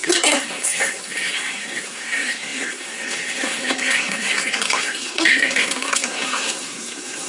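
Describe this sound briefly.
A spatula stirring a thin curry in a steel pot, knocking and scraping against the pot with irregular clinks.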